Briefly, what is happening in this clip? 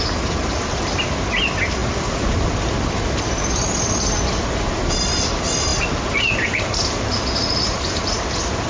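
Small songbirds chirping in the background.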